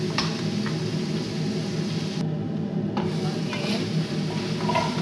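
Meat and vegetables sizzling in a hot pot while a spatula stirs them, with scraping and occasional sharp taps of the spatula against the pot.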